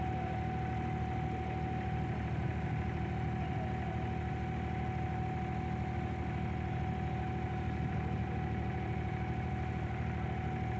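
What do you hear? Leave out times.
Boat's engine running steadily underway, a constant low hum with a steady whine above it.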